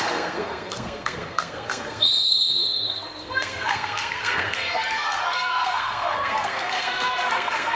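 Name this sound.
futsal game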